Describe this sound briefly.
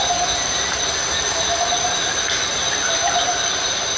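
Outdoor ambience: a steady high insect whine.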